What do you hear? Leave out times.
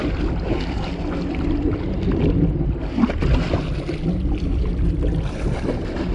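Boat engine idling steadily, with wind buffeting the microphone and water sloshing against the hull.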